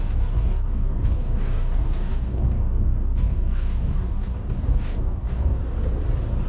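Semi truck's diesel engine running with a low, steady rumble, heard inside the cab while the rig backs slowly. Short irregular hissy ticks come and go over it.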